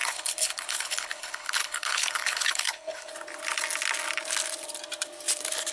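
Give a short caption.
Sped-up time-lapse audio of car door reassembly work: a rapid, irregular run of clicks, crackles and rustles over a steady faint hum.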